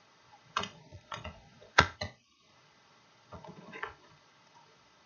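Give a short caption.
Computer mouse clicks.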